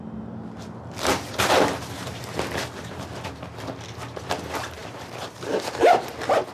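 A zipper pulled in two quick rasps about a second in, followed by rustling and handling noises and a sharper rasp near the end.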